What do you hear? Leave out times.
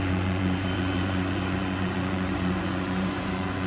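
A boatyard travel lift's engine running with a steady, loud hum as it lifts a sailboat.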